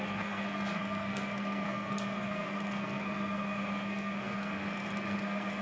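Quick-light shisha charcoal being lit with a jet-flame lighter, giving a few sharp crackles. These sit over a steady low hum and hiss that runs on unchanged.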